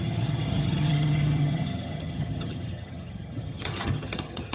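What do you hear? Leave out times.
Hands handling the wiring and plastic connectors on a CRT television's chassis board: irregular clicks, taps and rustling.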